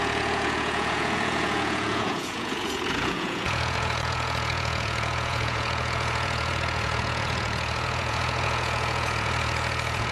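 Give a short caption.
Al Ghazi 65 HP tractor's diesel engine running steadily as it pulls a cultivator through ploughed soil.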